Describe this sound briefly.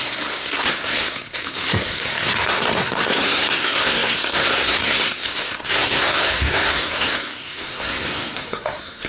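Thin plastic bag crinkling and rustling as hands tear into and rummage through plastic wrapping.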